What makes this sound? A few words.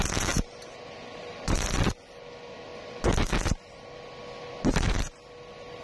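welding arc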